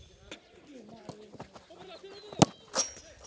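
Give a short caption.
Footballs being kicked on a grass pitch.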